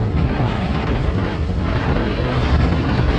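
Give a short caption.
Loud, steady wind buffeting on the microphone of a Honda dirt bike being ridden along a dirt trail, with the bike's engine running underneath.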